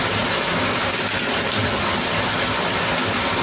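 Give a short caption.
Pan of small prawns sizzling and simmering steadily in the last of their cooking water, as a crushed coconut paste is dropped over them.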